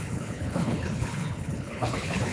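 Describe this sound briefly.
Double-stack intermodal freight train's well cars rolling past close by: a steady, loud rumble of steel wheels on rail, with repeated clickety-clack as the wheels cross the rail joints.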